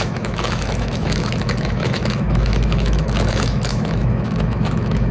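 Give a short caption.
Close, irregular crinkling and crackling of something being handled, over a steady low hum.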